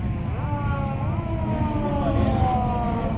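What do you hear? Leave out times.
Outdoor ambience of cars running and people talking.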